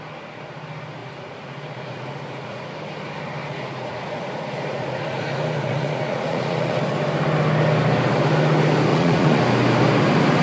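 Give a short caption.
Pacific National 81 class diesel-electric locomotives approaching and passing close by, growing steadily louder. Their engines drone steadily, with the noise of the train on the rails rising as they near.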